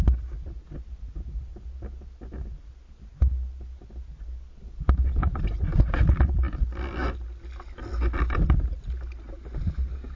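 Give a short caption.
Water splashing and slapping against a fishing kayak's hull, with irregular knocks and a constant low buffeting of wind on the microphone.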